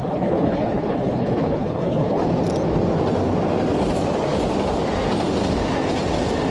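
Kintetsu electric train passing over the Yamato River railway bridge, a steady loud running noise of wheels on rails that cuts off abruptly at the end.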